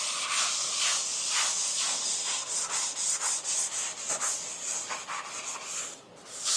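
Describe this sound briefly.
Coarse abrasive pad scrubbed back and forth by hand over the oiled cast-iron table of a Felder K500 saw: a scratchy rubbing hiss in quick strokes, with a few short pauses.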